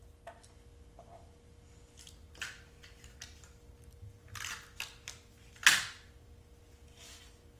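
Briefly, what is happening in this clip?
Hands handling cardstock pieces and a glue tape runner on a cutting mat: a run of light rustles and scrapes.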